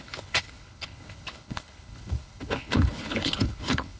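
A scattering of light clicks and taps on hard interior plastic trim inside a car cabin, growing into a cluster of louder knocks in the second half, the loudest about three seconds in.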